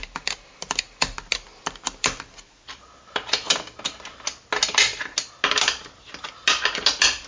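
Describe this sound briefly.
Irregular metallic clicks, taps and clatter of a wrench and hand tools working on the parts of an antique Rottler cylinder boring bar.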